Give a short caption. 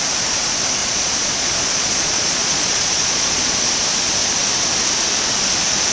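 Shallow cascades of water rushing over travertine terraces.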